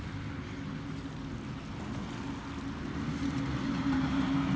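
An engine running steadily as a low hum, growing louder toward the end and then cutting off suddenly.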